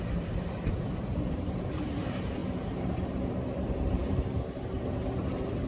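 An engine idling steadily, with wind noise on the microphone.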